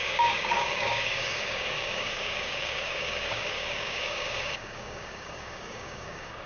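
Mutton shank pieces sizzling as they brown in hot oil in a steel pressure cooker, with a couple of clinks of a metal ladle against the pot near the start. The sizzle drops suddenly to a quieter hiss about five seconds in.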